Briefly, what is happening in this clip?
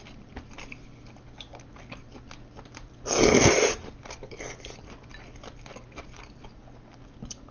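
A person chewing rice noodles with wet mouth clicks.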